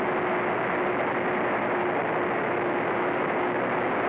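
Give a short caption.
Twinstar RC plane's two electric motors and propellers running steadily in flight, heard through the onboard camera's microphone under a loud rush of wind noise, with one steady hum held throughout.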